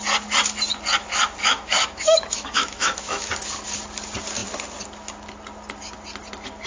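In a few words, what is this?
dog panting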